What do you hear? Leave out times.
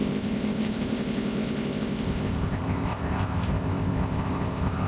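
A boat's engine running steadily under way.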